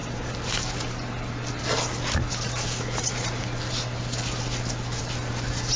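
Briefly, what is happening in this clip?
Gloved hands handling a stack of football trading cards: short scraping and rustling sounds of cards sliding against each other. There are two dull knocks.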